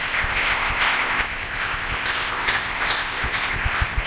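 Congregation applauding, many hands clapping together, starting suddenly and keeping on steadily.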